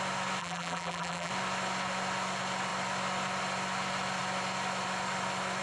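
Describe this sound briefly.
Sherline mill's spindle motor running steadily.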